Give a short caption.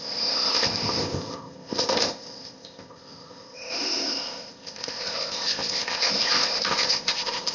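Aluminium foil crinkling and rustling as it is handled and folded by hand, with a few sharp clicks and knocks.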